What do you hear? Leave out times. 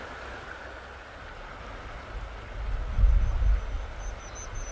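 Shallow, rocky woodland river rushing steadily over stones, heard from the water's edge.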